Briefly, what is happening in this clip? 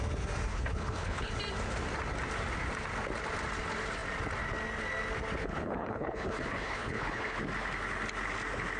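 Steady engine and road noise of a moving vehicle, heard from on board as it drives along a dirt road.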